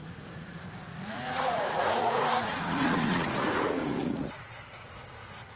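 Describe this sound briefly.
Snowmobile engine coming closer and revving hard as it passes close by, its pitch sweeping up and down.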